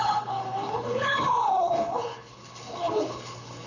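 A woman's exaggerated, high-pitched wailing cry of dismay: two long, drawn-out wails rising and falling in pitch, then softer broken vocal sounds.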